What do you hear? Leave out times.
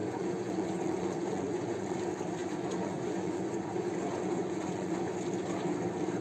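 Old meat mincer running steadily as meat is forced through its cutting plate: a continuous low mechanical grinding hum with no breaks.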